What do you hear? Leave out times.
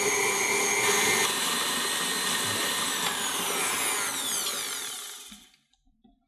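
KitchenAid Artisan stand mixer running with a steady motor whine while creaming butter and sugar with its flat beater.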